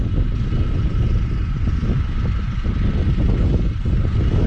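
Wind buffeting the camera microphone: a steady, heavy low rumble that flutters irregularly, with a faint steady whine above it.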